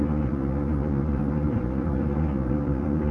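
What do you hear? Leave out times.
Steady hum of a room fan heater running, with a constant tone over a low whirr and a few faint ticks.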